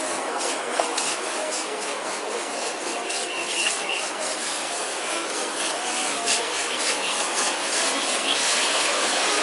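A small hand trowel scraping and rubbing over the surface of a cast cement baluster in many short, repeated strokes.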